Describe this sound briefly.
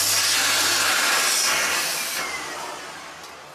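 Vacuum cleaner running, its round dusting-brush nozzle sucking across a glossy shelf top.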